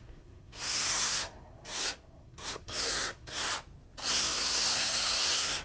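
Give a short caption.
Two-component spray foam gun (Dow Froth-Pak kit) spraying foam insulation.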